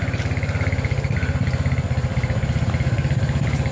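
Small motorcycle engine running at low revs, an even, rapid putter, as the bike is ridden slowly down a steep path.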